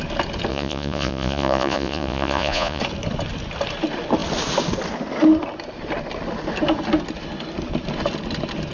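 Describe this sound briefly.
Mountain bike riding down a dirt forest trail: tyres rolling over dirt and dry leaves with a steady rushing noise.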